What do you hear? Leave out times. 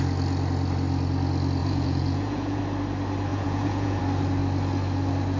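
JCB mini excavator's diesel engine running steadily under hydraulic load as the machine levers itself up onto a lorry's bed with its boom.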